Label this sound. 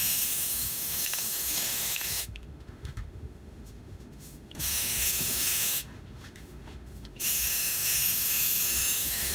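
spray paint can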